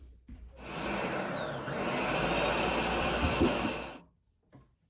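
Ninja Professional countertop blender running for about three seconds as it blends a green smoothie. Its whine drops in pitch, then holds steady, with a short knock near the end before the motor cuts off abruptly.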